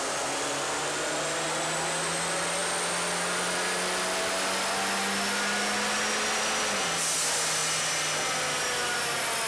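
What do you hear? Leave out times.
Hyundai Veloster Turbo's 1.6-litre turbocharged four-cylinder making a dyno pull on the rollers, in a baseline run without nitrous.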